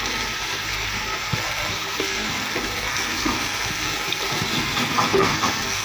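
Tomato-onion masala with raw potato wedges frying in oil in a steel pot: a steady sizzling hiss. A few light clicks and knocks come through, loudest about five seconds in.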